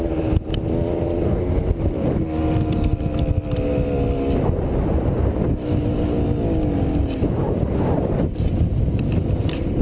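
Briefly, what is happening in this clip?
Off-road motorcycle engine being ridden hard, revs rising and falling through the gears, with occasional knocks as the bike bounces over rough ground.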